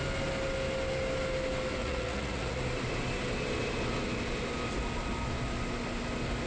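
Running noise heard inside the passenger car of a Seibu 2000 series field-chopper electric train: a steady rumble of wheels on rail with faint motor and gear tones, one of which drifts slightly lower in the first few seconds.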